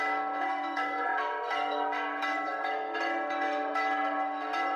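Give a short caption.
A solemn peal of four church bells tuned to B, A-flat, E and D, all ringing together in rapid, overlapping strikes that build into a continuous ringing wash.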